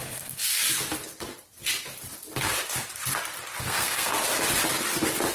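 Diamond painting canvas and its clear protective film rustling and crinkling as it is rolled back the other way to flatten it: a brief swish near the start, a short lull, then a steady crackle.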